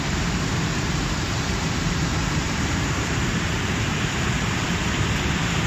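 Water rushing steadily as it flows into a reservoir through an inlet.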